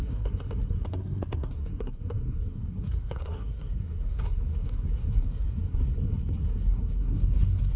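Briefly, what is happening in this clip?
Inside a moving van's cabin: a steady low rumble of engine and tyre road noise.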